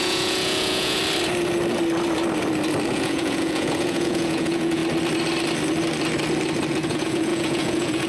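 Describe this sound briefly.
Quad bike (ATV) engine running at a steady speed while riding on a sandy track, its pitch slowly dipping and rising a couple of times with the throttle.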